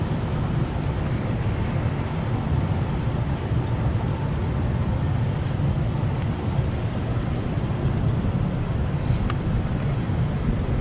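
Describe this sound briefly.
The B-29 Superfortress's four Wright R-3350 radial engines are heard as a steady low rumble while it taxis in the distance. Insects chirp steadily over it.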